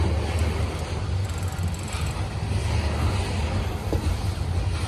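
Loaded freight train of coal hopper cars rolling past on the rails: a steady low rumble with a faint rattle over it.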